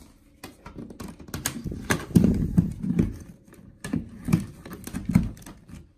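Irregular clicks, knocks and low thumps of a vacuum and its cord being handled and plugged into a wall outlet, with no motor running. The thumps come in two clusters in the second half.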